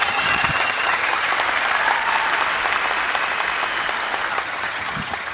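A large audience applauding, the clapping slowly dying down towards the end.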